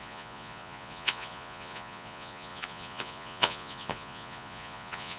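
A few light, sharp metal clicks as a hinge pin tool is handled and fitted onto the hinge pin of a Mercruiser sterndrive, over a faint steady background.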